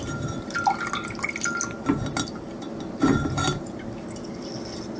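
Lemon juice dripping and spattering from a handheld lemon squeezer through a mesh strainer into a glass measuring cup, with a few small clicks from the squeezer, the loudest cluster about three seconds in.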